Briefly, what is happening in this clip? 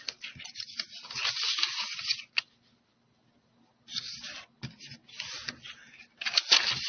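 A sheet of origami paper rustling and crinkling as hands fold it and run creases down.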